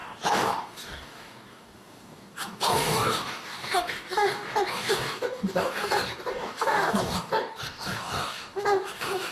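Baby laughing in a long run of short, repeated laughs, starting about two and a half seconds in, after a loud short burst near the start.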